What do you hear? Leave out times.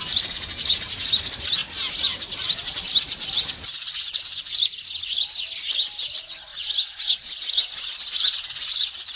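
Bird-lure recording of small songbirds twittering: a dense, unbroken stream of rapid, high chirps.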